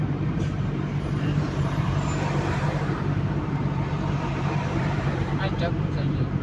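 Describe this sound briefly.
Steady in-cabin noise of a car cruising at motorway speed: a constant low engine and drivetrain hum under even tyre noise from the road.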